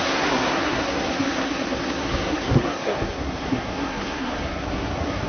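Wind buffeting the microphone and waves rushing along a sailing boat's hull as it moves through choppy sea, with a steady low hum underneath and a stronger gust about three seconds in.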